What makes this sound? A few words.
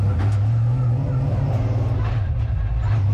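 race car engine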